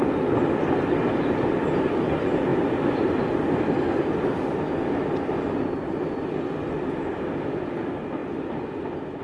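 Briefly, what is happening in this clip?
A long freight train rolls steadily across a viaduct, with a continuous rumble of wheels on rails.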